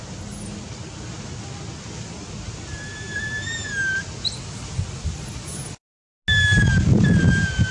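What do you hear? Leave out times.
Baby macaque crying.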